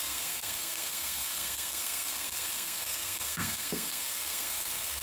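Chopped onions, garlic and curry leaves frying in oil in a pan: a steady, gentle sizzle with scattered small crackles and two brief louder pops a little past halfway.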